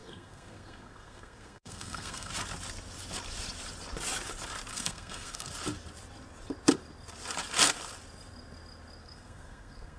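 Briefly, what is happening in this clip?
Plastic sheeting crinkling and rustling as a wooden bee-box lid is lifted and handled.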